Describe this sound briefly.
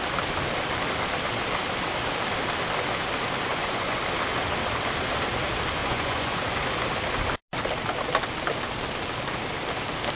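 Recorded rain ambience added as a background track: a steady, even rain sound with no other sound standing out.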